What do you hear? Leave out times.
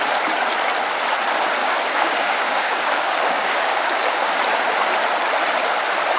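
Steady running water, an even rushing that does not change.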